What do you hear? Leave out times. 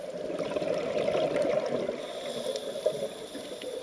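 Scuba diver breathing through a regulator underwater.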